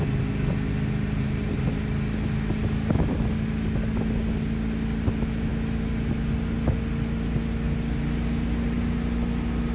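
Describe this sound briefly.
MasterCraft boat's inboard engine running steadily under way.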